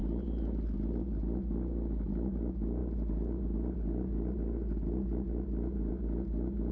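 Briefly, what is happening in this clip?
Kawasaki ZX-10RR inline-four through an Arrow exhaust with the baffle removed, heard from on the bike.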